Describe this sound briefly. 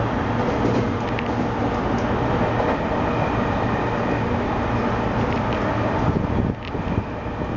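JR East E231 suburban-type electric train pulling away from a station, heard inside the passenger car: steady whine from the inverter and traction motors over wheel-on-rail rumble, with a few sharp clicks from the wheels over the rails.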